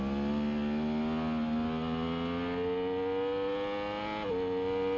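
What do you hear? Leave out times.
2015 Yamaha R1M's crossplane inline-four at full race pace.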